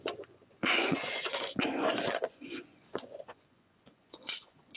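Plastic housing of an Epson PictureMate printer being handled and pulled apart: a rustling scrape about a second in, light scattered clicks, and one sharp click near the end as the mechanism comes out of the shell.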